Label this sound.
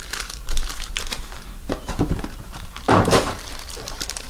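foil wrapper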